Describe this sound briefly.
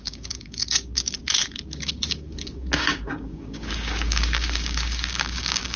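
A few separate sharp clicks from a small plastic lip balm tube being handled.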